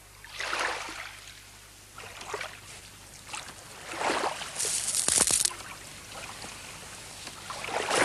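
Small sea waves washing up on a sandy shore, coming as swells of hiss every couple of seconds. There are a few faint clicks near the middle.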